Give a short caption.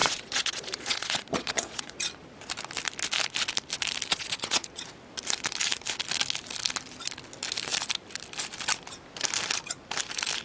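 Foil wrappers of trading-card packs crinkling and tearing as packs are opened, with a stack of cards being handled. The crackling comes in quick irregular bursts.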